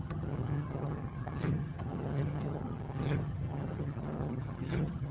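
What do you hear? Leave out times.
Pair rowing shell under way: water rushing along the hull close to the microphone.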